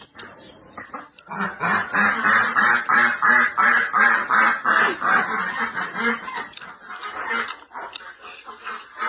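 Domestic ducks quacking in a fast, regular run, about three quacks a second, starting about one and a half seconds in and tailing off near the end.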